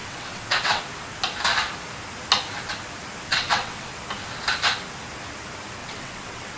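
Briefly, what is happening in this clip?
A plantain is drawn repeatedly across the blade of a handheld mandoline slicer, each pass a short, crisp scraping cut.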